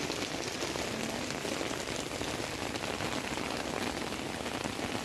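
Steady rain falling on a tent, heard from inside: a dense, even hiss of many small drop ticks.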